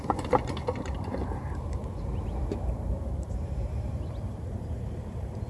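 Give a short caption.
Steady low wind rumble on the microphone.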